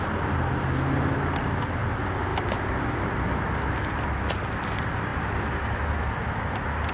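Diesel freight locomotive engine running with a steady low drone as the train approaches slowly, with a few faint clicks scattered through it.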